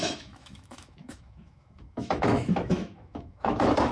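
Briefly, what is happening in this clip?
A few knocks and thumps with some rattle.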